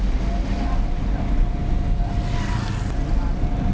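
A car's engine and road noise heard from inside the moving car: a steady low rumble with wind noise. A faint, steady, thin high tone joins about half a second in.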